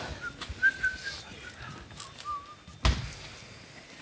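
Performers moving on a wooden stage floor in sneakers: a few faint, short, high squeaks and a single sharp thump about three seconds in.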